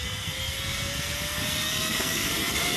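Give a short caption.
Homemade high-speed jet fan spinning up on its small electric motor.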